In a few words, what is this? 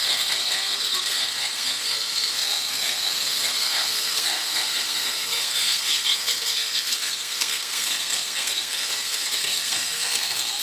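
angle grinder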